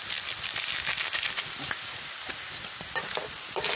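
A metal spatula stirs and scrapes small snails in their shells around a wok as they sizzle, with frequent sharp clicks and clatters of shell and metal over a steady frying hiss. Two louder knocks come a little after three seconds and near the end.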